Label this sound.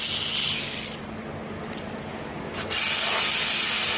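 impact driver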